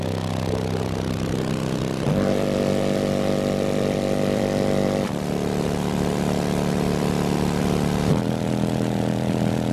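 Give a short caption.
Car audio subwoofers playing very loud sustained bass notes, heard from inside the car's cabin.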